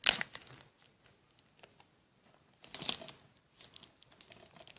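Clear plastic shrink-wrap crinkling as it is worked off a disc case, in short rustling bursts: one just after the start, another about three seconds in, and smaller crackles near the end.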